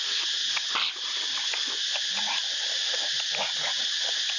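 Wet chewing and smacking of someone eating roasted chicken by hand: many short irregular clicks. Under it runs a steady high drone of insects.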